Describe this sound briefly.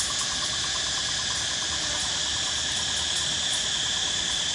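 Insects chirring in a steady forest chorus.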